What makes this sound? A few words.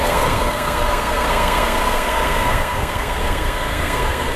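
motorcycle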